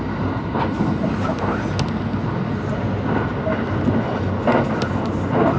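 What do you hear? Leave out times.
Limited Express Shirasagi electric train running at speed, heard from inside the passenger car.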